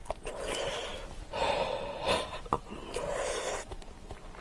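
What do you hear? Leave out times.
Close-miked chewing and mouth sounds of someone eating spicy jjambbong broth with rice, with many small clicks of a spoon against the bowl.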